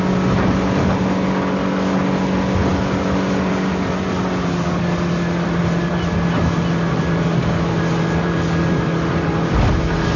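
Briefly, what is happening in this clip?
Motorboat engine running steadily at speed.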